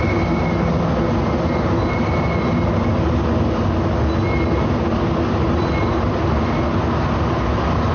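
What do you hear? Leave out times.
Interior of an AZUR metro car (MPM-10) running: a steady rumble and hiss from the moving train.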